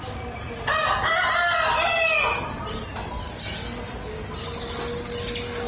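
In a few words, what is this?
rooster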